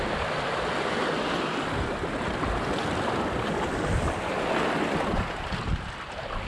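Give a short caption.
Small waves washing and breaking against the rocks of a jetty, the wash swelling and easing, with wind buffeting the microphone.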